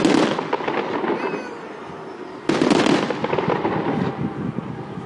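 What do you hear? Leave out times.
Fireworks display.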